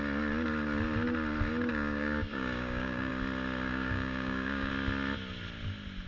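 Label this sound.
ATV engine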